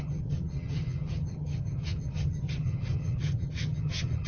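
Hand-squeezed rubber air blower bulb puffing short bursts of air, about four a second, pushing wet alcohol ink across the paper. A steady low hum runs underneath.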